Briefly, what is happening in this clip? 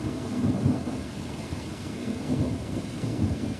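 Steady rain falling.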